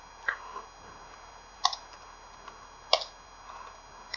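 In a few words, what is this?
keyboard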